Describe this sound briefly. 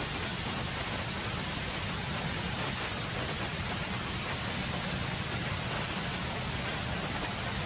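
Steady high-pitched drone of insects such as crickets or cicadas.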